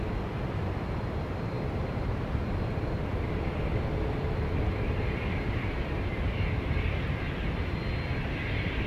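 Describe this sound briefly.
Jet engine noise from a light business jet's twin rear-mounted turbofans during its landing rollout.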